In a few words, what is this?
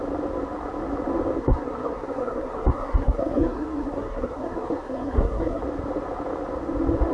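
hum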